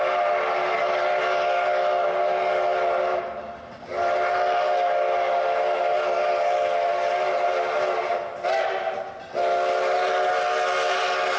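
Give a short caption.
Steam whistle of Durango & Silverton No. 480, a K-36 2-8-2 steam locomotive, blowing its chime: long, long, short, long, the grade-crossing signal.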